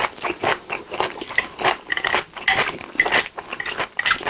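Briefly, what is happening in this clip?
Close-miked eating sounds: rapid crunchy chewing of a pickle.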